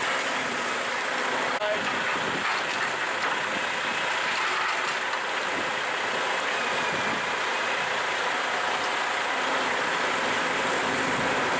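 Heavy diesel machinery running steadily as a log loader swings its grapple to load logs onto a log truck, with a faint steady whine over the engine noise.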